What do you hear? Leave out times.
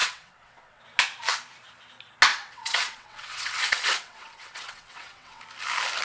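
A heavy knife strikes a coconut's fibrous husk in a string of sharp chops, about seven blows.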